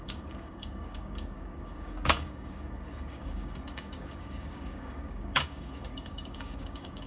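Scattered light clicks of computer keys and buttons being pressed, with two louder clicks about two seconds and five and a half seconds in, over a steady low hum. The presses get no response: the computer is not reading the mouse.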